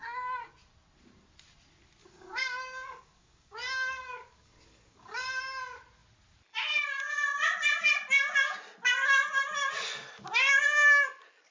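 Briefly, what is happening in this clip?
Cats and kittens meowing to demand food.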